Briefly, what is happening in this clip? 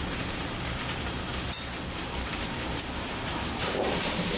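Fried rice being stir-fried in a wok: a steel ladle clanks and scrapes against the wok over the steady rush of the gas burner and sizzling rice. A louder hiss sets in late and cuts off suddenly.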